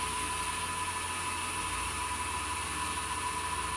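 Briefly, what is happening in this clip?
Large vertical sawmill band saw running steadily with a constant whine, its blade cutting through timber.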